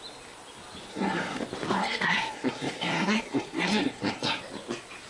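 Small dogs play-fighting, growling in a quick, irregular string of short growls that starts about a second in and stops near the end.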